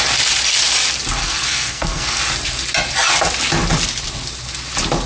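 Hotteok frying in oil in a nonstick pan, a steady sizzle, with a few short scrapes and taps of a slotted spatula pressing the pancakes flat.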